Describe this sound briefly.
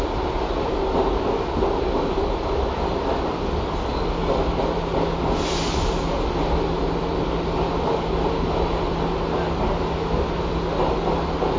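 Inside a Bombardier-built R62A subway car running along the track: a steady rumble of wheels and car body.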